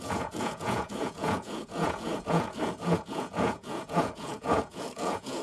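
Coarse-toothed reciprocating saw blade, fitted in a homemade hand saw, cutting through a small dry branch with fast back-and-forth strokes, about four a second.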